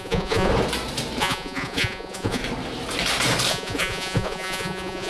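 A sharp knock about half a second in and small kitchen clatter, then a microwave oven starts running about five seconds in with a steady low hum.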